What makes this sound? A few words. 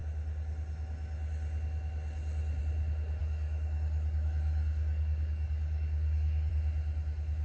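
train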